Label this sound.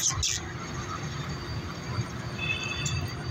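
ambience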